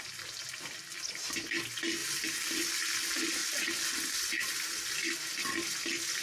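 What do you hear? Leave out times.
Shallots frying in hot oil with mustard seeds and cumin in a clay pot.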